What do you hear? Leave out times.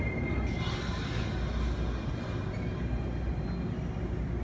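Commuter train running through the station: a steady rolling rumble and rail noise.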